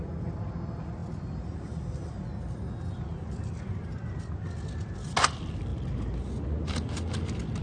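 Small electric RC plane motor, a BE1806 brushless with a 6x4 propeller, throttled back. It makes a faint whine that falls in pitch as the plane glides in to land. A single sharp click comes about five seconds in, and a quick run of ticks near the end as the plane touches down on gravel.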